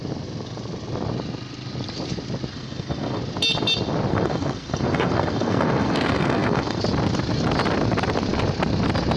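Vehicle travel noise with wind on the microphone, growing louder, and a brief high-pitched toot about three seconds in.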